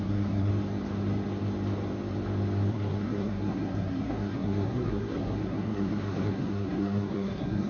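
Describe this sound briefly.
Bosch front-loading washing machine running a wash with water in the drum: a steady motor hum over the churn of the drum.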